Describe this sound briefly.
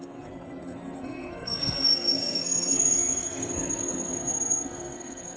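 Shinano Railway 'Rokumon' 115-series electric train drawing to a stop at a platform, its wheels and brakes giving a steady high-pitched squeal over a low hum from the train.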